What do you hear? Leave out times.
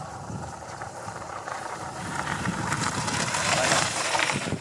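Mountain bike rolling down a gravel track.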